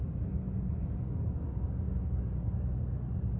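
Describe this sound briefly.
Steady low city rumble with a droning hum, heard from high up.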